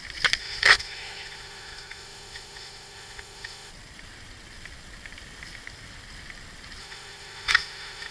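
Mountain bike riding down a rough dirt singletrack, heard from the bike: a steady rush of tyres and air, with one loud sharp knock about a second in and a smaller one near the end as the bike jolts over the trail.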